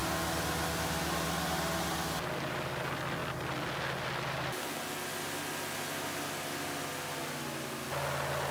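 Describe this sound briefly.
Airboat powered by a supercharged 440-cubic-inch GM engine driving counter-rotating carbon-fibre propellers, running hard under way. The engine-and-propeller drone rises and falls in pitch with the throttle, in several segments that change abruptly.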